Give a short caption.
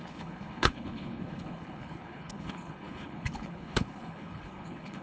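Scattered sharp clicks and light metallic ticks of a precision Phillips screwdriver and tweezers working the tiny screws of a lens barrel's bushings.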